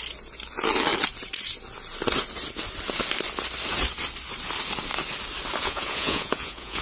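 Plastic courier mailer bag and bubble wrap crinkling and tearing as hands pull a parcel out of it, with irregular sharp crackles, the loudest about three and a half seconds in.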